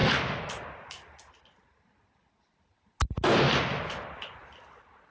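Two shots from a World War II M1 carbine in .30 Carbine, about three and a half seconds apart. Each is a sharp crack followed by a long echo that fades over a second or two.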